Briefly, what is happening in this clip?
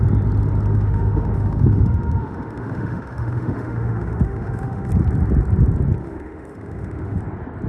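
Wind buffeting the phone's microphone.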